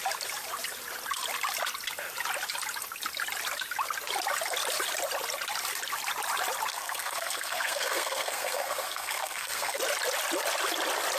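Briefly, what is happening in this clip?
Shallow stream trickling, the water noise swelling and easing, with scattered sharp clicks and taps over it.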